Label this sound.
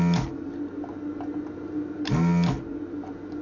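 desoldering station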